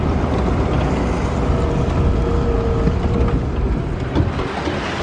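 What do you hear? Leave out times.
Inside the cab of a small off-road vehicle driving slowly over a dry gravel riverbed: the engine runs steadily with a constant whine, while loose stones click and crunch under the tyres and the body rattles.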